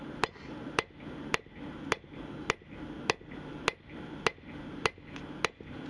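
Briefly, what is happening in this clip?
Hand hammer striking a red-hot railroad spike held in tongs on an anvil, flattening its tip.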